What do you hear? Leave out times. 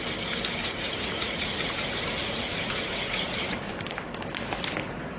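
A wire whisk beating eggs and cream in a stainless steel bowl: a steady wet swishing and scraping.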